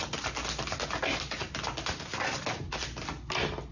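A tarot deck being shuffled by hand: a rapid, uneven run of card clicks and flicks, with one louder snap near the end.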